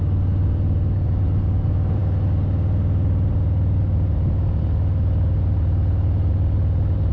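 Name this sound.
motorcycle engine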